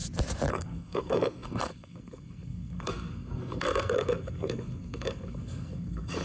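Small plastic clicks and clatters from handling miniature toy drink bottles and a toy vending machine: a sharp click about three seconds in, then a bottle rattling in the plastic dispensing tray and being pulled out. A steady low hum runs underneath.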